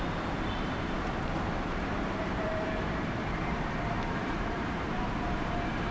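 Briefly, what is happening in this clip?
Chalk writing on a blackboard: faint scratchy strokes over a steady background rumble and hiss.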